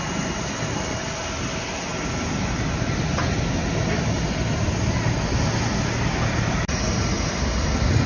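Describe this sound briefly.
Steady jet airliner noise on an airport ramp.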